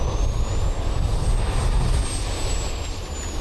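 Microjet turbine engine on an RC car running with a loud high-pitched whine over a low roar. The whine's pitch rises for about the first two seconds and then falls away.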